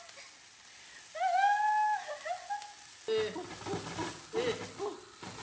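A fountain sparkler candle fizzing with a steady crackling hiss, and a toddler's short wail about a second in.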